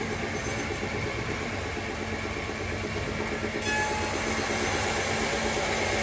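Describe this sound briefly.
Band sawmill running, with a steady motor hum under the hissing noise of the blade cutting through a log. The cutting noise swells and eases as the cuts go.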